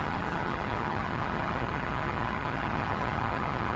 Mid-Town Belvedere, Baltimore, MD, USA - Penn Station Male/Female statue at night
In front of the Penn Station, at the Male/Female statue.
8pm on Sunday, not many people, not a busy timing, very peaceful.
Using a TASCAM DR-40.
25 September